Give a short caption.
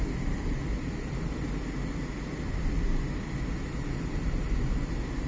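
Steady road and engine noise of a moving car, heard from inside the cabin, with a heavy low rumble that never lets up.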